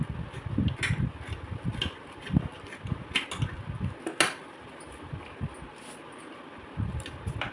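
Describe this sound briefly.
Scissors snipping and rustling through a woven plastic fertiliser sack as its edges are trimmed, a string of short sharp cuts over an uneven low rumble.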